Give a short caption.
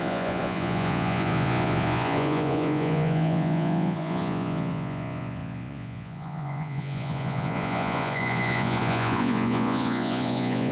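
Historic rally cars (a Mk1 Ford Escort, a Mitsubishi Galant and a Subaru Impreza) driven hard through a tight bend one after another. Each engine note climbs as the car accelerates and drops sharply as it lifts off or changes gear.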